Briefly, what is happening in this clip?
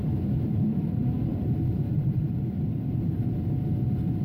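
Jet airliner cabin noise in flight: the steady low rumble of the turbofan engines and rushing air heard from a window seat beside the engine.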